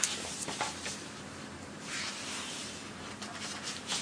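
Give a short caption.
Paper pages of a picture book rustling and being leafed through by hand.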